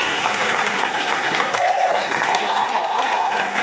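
Audience applauding and cheering, dense steady clapping with a few sustained whoops rising over it.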